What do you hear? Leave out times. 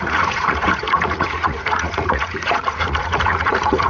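Lake water rushing, splashing and gurgling along the hull of a small aqu@muse sailing dinghy under way, a steady, unbroken wash.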